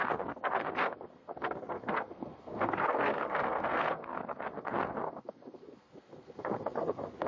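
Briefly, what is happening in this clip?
Wind buffeting the camera microphone.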